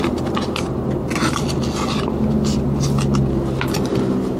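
Glossy trading cards being flipped and slid against each other in the hands: faint, quick flicks and short scrapes of card stock, scattered irregularly.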